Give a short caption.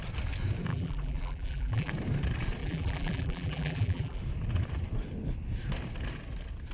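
Downhill mountain bike descending a loose gravel trail, recorded by a handlebar-mounted GoPro: steady wind rumble on the microphone with tyres crunching over stones and the bike clattering and knocking over bumps.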